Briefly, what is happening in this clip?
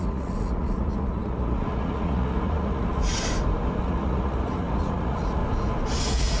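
Steady road and engine noise of a moving car heard from inside the cabin.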